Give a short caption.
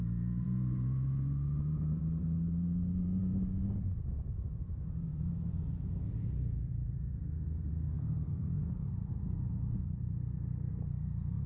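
Motorcycle engine heard from the rider's seat while riding on the road.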